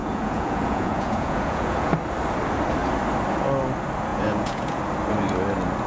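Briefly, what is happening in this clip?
Steady airliner cabin noise inside an Airbus A330-300: a constant hiss and rumble with a few faint clicks scattered through.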